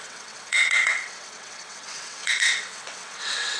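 Light plastic clicks and taps from a makeup brush and a mineral-powder jar lid being handled: three quick clicks about half a second in and two more a little later, with a soft hiss near the end.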